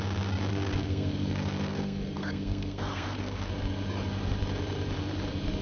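Dark ambient drone: several steady low held tones under a wash of noise, with the rumble of a moving vehicle in it.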